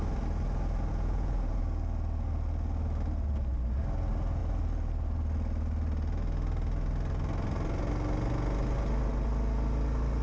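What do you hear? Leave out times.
2022 Kawasaki KLR650's single-cylinder engine running under way on a gravel road. Its pitch shifts a few times with throttle changes.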